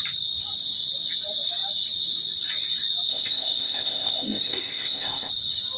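Night-time chorus of crickets: several steady high-pitched trills layered together, one of them rapidly pulsing.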